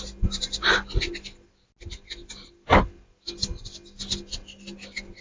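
Kitchen knife slicing through a raw peeled potato held in the hand: faint, scattered cutting and scraping sounds, with one sharper click about two and a half seconds in.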